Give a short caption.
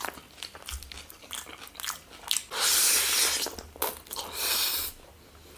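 Close-miked eating by hand: wet chewing and mouth sounds.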